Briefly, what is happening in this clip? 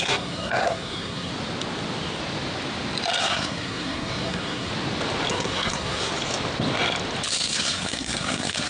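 Scattered clinks and knocks of cookware.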